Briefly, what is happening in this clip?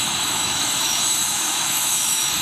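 Boeing CH-47 Chinook's twin turboshaft engines running at ground idle with its rotors turning slowly: a steady turbine whine over a broad rushing roar.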